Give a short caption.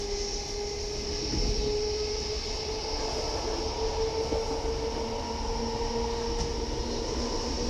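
Dutch NS Mat '64 Plan V electric multiple unit heard from inside the carriage as it accelerates. Its traction motors whine in several tones that climb slowly and steadily in pitch over a low rumble of wheels on track.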